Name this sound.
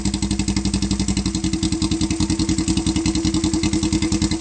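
motorcycle engine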